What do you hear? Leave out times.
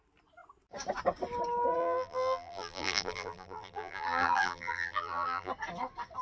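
Chickens clucking and calling.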